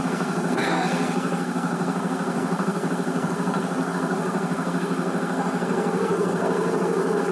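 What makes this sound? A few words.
engine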